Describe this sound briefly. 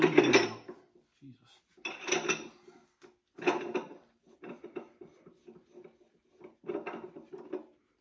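Steel parts clinking and scraping in irregular clusters as a bearing splitter is worked into place between a gear and its shift slider on an NV4500 transmission shaft.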